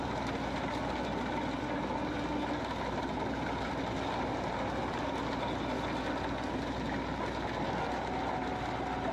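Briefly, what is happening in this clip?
Deck machinery of a tuna purse-seine boat running steadily and loudly while the net is hauled aboard: engine and net-hauling gear.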